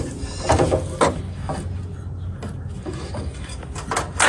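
Setting-up noises from a Shopsmith's fence and support table being adjusted: scattered knocks and scrapes, with one sharper clack near the end.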